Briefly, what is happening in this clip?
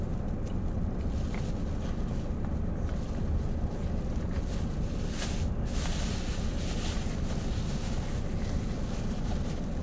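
Steady low rumble of an idling truck engine heard from inside the cab, with a few brief rustles and small clicks over it.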